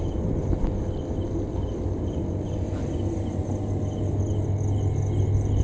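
Crickets chirping in a steady, evenly repeating rhythm of high chirps, over a steady low hum.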